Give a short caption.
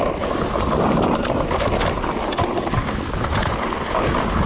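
Mountain bike riding fast down a dirt forest trail, with wind rushing over the microphone, tyres crunching on the dirt and the bike rattling and knocking over bumps.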